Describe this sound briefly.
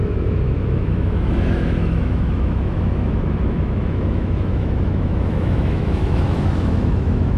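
Motorbike engine running steadily while riding in city traffic, with road and wind noise.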